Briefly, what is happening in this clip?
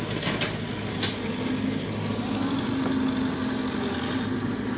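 A motor engine drones steadily, its pitch wavering slightly, with a few sharp clicks over it.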